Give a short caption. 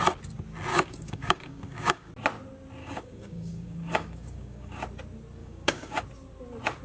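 Cleaver chopping on a wooden cutting board.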